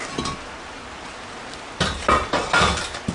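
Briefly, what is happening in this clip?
Hollow concrete blocks being stacked onto a hand truck.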